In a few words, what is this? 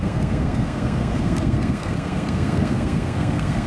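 freight train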